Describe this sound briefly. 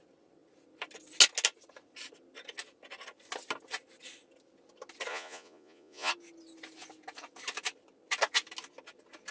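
Irregular sharp clicks and knocks of wooden parts and tools being handled on a workbench while a plywood dog staircase is assembled.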